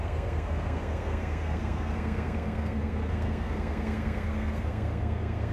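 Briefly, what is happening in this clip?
Diesel passenger train idling at the platform.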